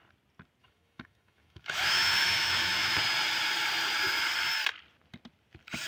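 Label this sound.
drill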